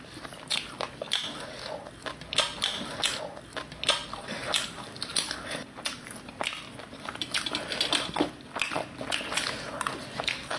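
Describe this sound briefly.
Close-miked crunchy chewing of a spiced puffed-rice and puri chaat, with a spoon scraping and clinking in a metal bowl between bites: a quick, irregular crackle of bites and clinks.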